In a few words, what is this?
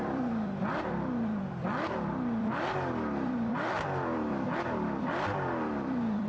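car exhaust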